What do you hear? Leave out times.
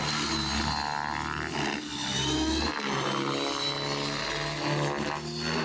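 Align T-Rex 600E electric RC helicopter flying stunts: its electric motor and rotor give a continuous whine that rises and falls in pitch as it manoeuvres.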